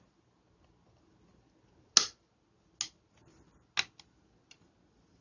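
Snap-fit clips of a plastic power-bank case popping loose as the shell is pried apart: three sharp snaps, the first the loudest, about a second apart, followed by a couple of faint ticks.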